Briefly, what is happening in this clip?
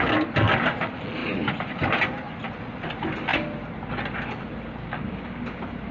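JCB backhoe loader's diesel engine running steadily under hydraulic load while the backhoe bucket digs, with repeated clanks and scrapes of the bucket on rocks and soil, coming in clusters.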